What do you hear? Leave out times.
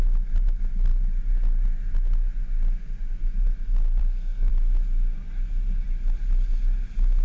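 Open-top Jeep Wrangler JK driving over sand and into shallow water: a steady, loud low rumble of engine and wind on the roll-bar-mounted action camera's microphone, with frequent short knocks and jolts.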